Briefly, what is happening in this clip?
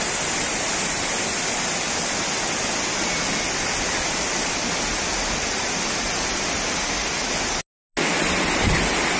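Steady outdoor hiss of field ambience with no distinct events.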